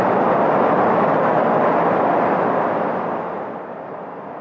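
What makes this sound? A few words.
pouring liquid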